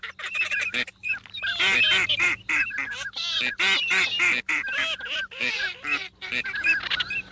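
Many ducks calling rapidly over one another: a dense chatter of short, repeated calls, with brief lulls.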